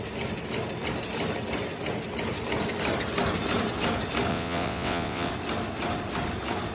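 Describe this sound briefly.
High-speed vertical form-fill-seal sachet packing machine running, with a fast, even mechanical clatter and a steady high whine over it.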